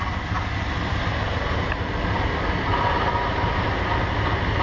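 Engine of a 1989 vehicle running with the hood open, with a steady grinding from its alternator: the sign of an alternator about to fail.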